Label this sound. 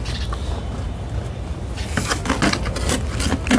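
garden trowel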